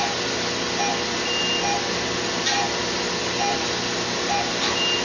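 Operating-room patient monitor sounding its pulse tone: a short mid-pitched beep about once a second, one with each heartbeat, over a steady hum of room equipment. Two brief higher beeps come in, one early and one near the end.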